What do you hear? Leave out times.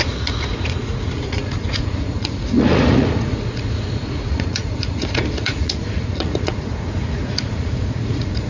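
Scattered small clicks and taps with a few brief rustling swishes, from fingers handling adhesive tape and a phone screen on the plates of a laminating press, over a low steady hum.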